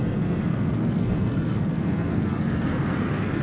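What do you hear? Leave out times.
Jet engines running with a steady, loud roar.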